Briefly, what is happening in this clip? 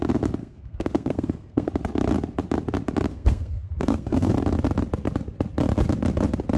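Daytime aerial fireworks: shells bursting overhead in a rapid, dense barrage of bangs and crackle.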